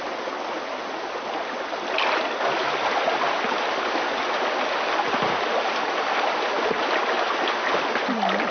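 Shallow stream running over stones, a steady rush of water, with a few short splashes as cloth is rinsed in it. Faint voices near the end.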